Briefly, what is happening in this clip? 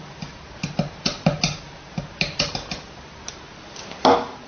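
Small clicks and taps of a plastic blender cup being tapped and shaken to empty coffee grounds.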